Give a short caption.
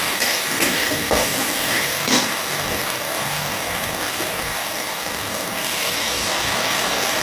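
Masala paste sizzling in hot oil in a metal kadhai while a metal spatula stirs and scrapes it, giving many short sharp clicks over a steady hiss.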